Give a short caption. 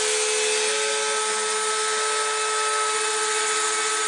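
Homemade CNC router milling a pine board.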